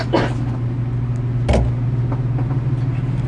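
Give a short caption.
A few sharp clicks and small snaps as pliers grip and bend the nickel strip tab on a lithium-ion cell of a drill battery pack.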